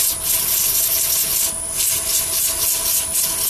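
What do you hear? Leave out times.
Hand sanding of the wooden point of a spinning top: abrasive rubbing on wood in a few longer bursts.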